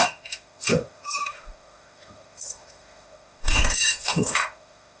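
A series of short clinks and scrapes against a 3D printer's build plate as the finished print is scraped off it, with one louder knock a little under four seconds in.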